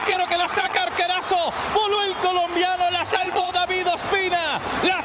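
A man's voice commentating on the football match, talking continuously.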